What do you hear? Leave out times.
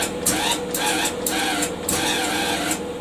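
Welder's wire-feed motor running with the torch trigger held, a steady mechanical hum.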